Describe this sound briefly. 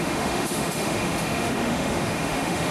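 Steady workshop machine noise, with a few light metallic clinks from a socket and bar handle being worked on a ball screw assembly.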